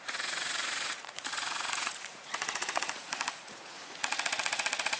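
Airsoft electric guns (AEGs) firing four full-auto bursts of rapid clicking shots, each about a second long, with short pauses between them.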